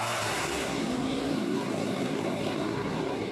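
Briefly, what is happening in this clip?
Two-stroke chainsaw ripping lengthwise along the grain of a large log.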